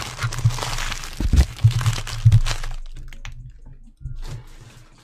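Empty trading card pack wrappers being scrunched up and gathered together: dense crinkling and crunching for about three seconds, then fading to a few faint rustles and clicks.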